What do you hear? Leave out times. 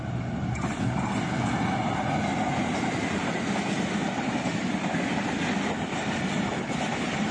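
Passenger train led by a GEU-40 diesel-electric locomotive passing at speed, its coaches running by close with a steady, loud rumble and rattle of wheels on the rails.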